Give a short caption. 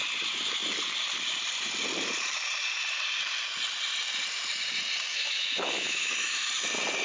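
Plarail Mickey Mouse Magical Express toy train's battery motor and gearbox whirring steadily as it runs on plastic track.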